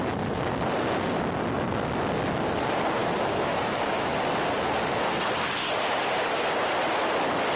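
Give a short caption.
Wind rushing over the camera microphone during a skydive.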